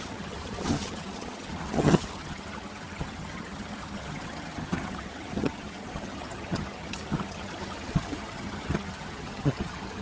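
A mountain stream rushing steadily, with a few sharp clicks and thumps over it, the loudest about two seconds in and a cluster near the end.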